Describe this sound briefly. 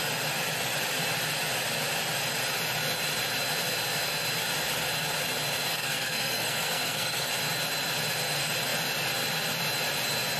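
Steady drone of a motor-driven cleaning machine with a thin steady whine.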